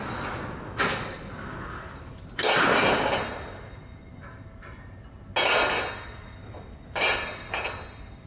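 A series of about six sharp hits or knocks, each dying away over a second or so; the loudest comes about two and a half seconds in.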